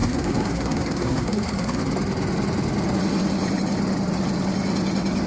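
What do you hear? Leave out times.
Small-engine rail cart running steadily along old track, its motor droning with a clattering rattle from the cart riding the rails.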